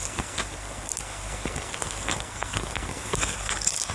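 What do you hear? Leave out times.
Close-miked chewing of a mouthful of raw papaya leaf: wet crunching and crackling with mouth clicks.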